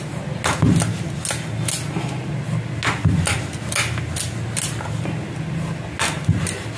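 Wooden rolling pin rolling out a disc of dough on a hard worktop, with irregular sharp clicks and taps, about two or three a second, as the pin knocks against the surface.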